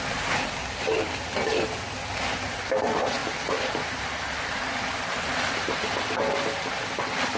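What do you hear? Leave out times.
Water spinach and chicken livers sizzling in an aluminium wok, a steady hiss.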